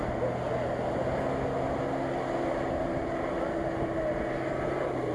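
Nissan Patrol's engine running steadily under load as the SUV drives out of muddy water onto grass, its note dropping near the end.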